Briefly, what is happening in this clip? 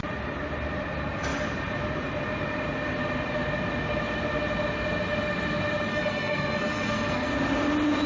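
Electric passenger trains in a station: a steady hum and whine of traction equipment with several level tones.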